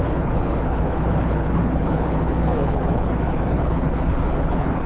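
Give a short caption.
Car ferry's machinery droning steadily inside the steel vehicle deck: a loud, even low hum with several steady low tones.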